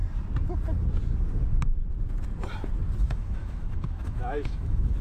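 Wind noise on the microphone with several sharp thuds of a football being kicked and volleyed between players, and brief snatches of men's voices.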